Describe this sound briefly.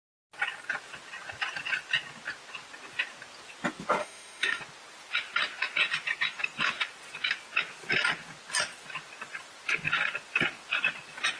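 Small metallic clicks and ticks of a wrench turning nuts onto threaded rods with washers, in quick runs with short pauses.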